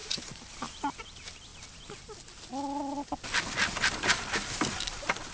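A flock of free-range chickens clucking, with one longer, drawn-out hen call about two and a half seconds in.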